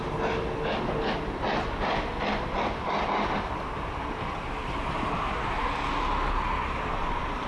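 Steam locomotive pulling away, with a regular beat of about two and a half strokes a second that peaks around three seconds in. The beat then fades into a steady hiss.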